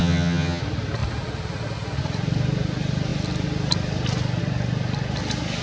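A small engine running steadily, a low hum throughout, with a few faint short high chirps in the second half.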